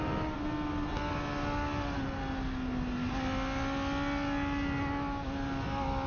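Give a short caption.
Kawasaki Z800 inline-four with an aftermarket HP Corse exhaust, heard from on the bike at speed.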